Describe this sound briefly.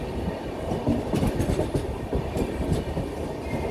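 Passenger express train's coach wheels rolling on the rails: a steady rumble with irregular clicks and clacks from rail joints, heard from the moving coach.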